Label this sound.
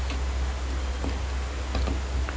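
test leads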